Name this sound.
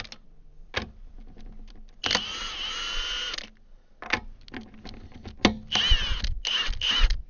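impact wrench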